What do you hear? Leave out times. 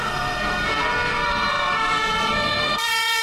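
A heavy old fire truck engine (Robur LO) runs low as the trucks pass.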